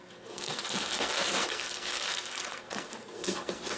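Bubble wrap and styrofoam packing crinkling and rustling as hands dig through a shipping box, in irregular bursts with a louder crinkle about one and a half seconds in.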